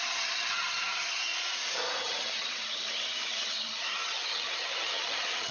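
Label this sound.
jigsaw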